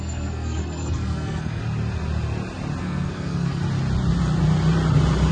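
Heavy vehicle engine running with a steady low hum that grows louder from about three and a half seconds in.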